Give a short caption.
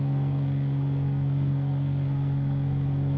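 Single-engine aerobatic propeller plane's engine and propeller running at full power through the takeoff roll and climb. It makes a loud, steady drone with a strong low hum.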